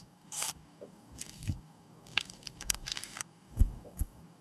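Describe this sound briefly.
A metal lipstick case and a lipstick mold being handled in gloved fingers: a run of short clicks and taps with brief scraping rustles, as the lipstick is taken from the mold into its case.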